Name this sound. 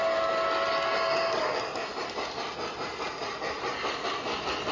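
model train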